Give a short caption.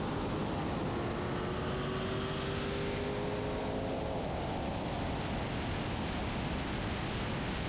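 Supercharged V8 engines at wide-open throttle in a highway roll race, pitch climbing through the pulls under heavy wind noise.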